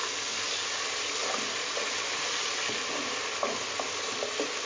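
Sliced onions and ginger-garlic paste sizzling steadily in hot oil in a large metal pot, stirred with a wooden spoon. A few light knocks of the spoon against the pot come in the second half.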